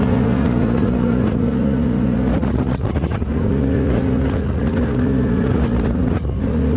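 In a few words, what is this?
UTV engine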